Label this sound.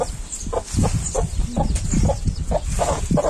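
chicken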